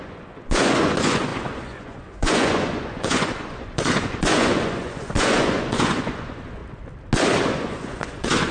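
Pangu 'Brasilian Box' 114-shot consumer fireworks cake firing: about a dozen sharp bangs at uneven spacing, some in quick pairs, each trailing off in a fading hiss.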